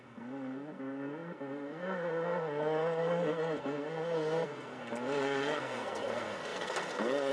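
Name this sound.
race car engine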